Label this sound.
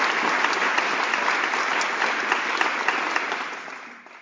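applause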